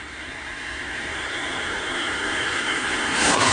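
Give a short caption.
HPI Savage XL Flux RC monster truck running.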